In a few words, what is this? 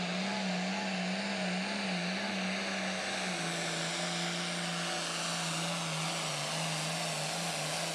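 tractor engine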